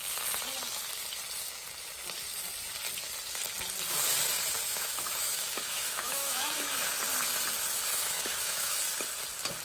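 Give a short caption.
Vegetables frying in hot oil in an iron wok.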